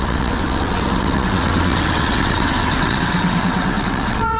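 Steady low engine rumble in slow road traffic, with a horn sounding near the end.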